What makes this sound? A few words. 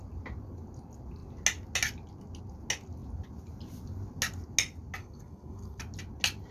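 spoon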